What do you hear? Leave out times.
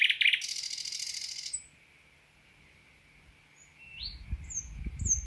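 Thrush nightingale singing: phrases of short rising whistled notes, fast pulsed trills and dry clicking rattles, separated by brief pauses.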